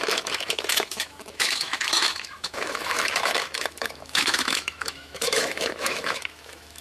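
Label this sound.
shells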